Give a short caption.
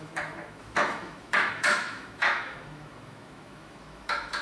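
Sharp metallic taps and knocks on an aluminium window frame as it is fitted, each ringing briefly. They come irregularly in small groups.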